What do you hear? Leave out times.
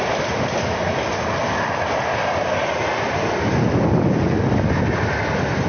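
Passenger train running along the track, heard from on board.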